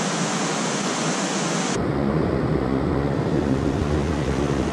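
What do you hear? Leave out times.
Rushing river water pouring over a small rapid, a steady hiss.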